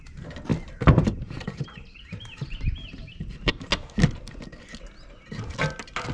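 Scattered sharp knocks from work on an old mobile home gutter as it and its staples are pulled from the roof edge. A bird sings a quick run of up-and-down chirps about two to three seconds in.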